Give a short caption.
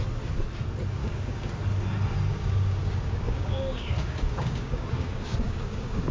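Wind buffeting an outdoor camera microphone: a steady, uneven low rumble.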